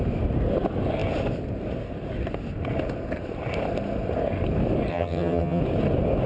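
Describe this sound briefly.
Skateboard wheels rolling over smooth concrete, a loud steady rolling rumble with a few sharp clacks along the way.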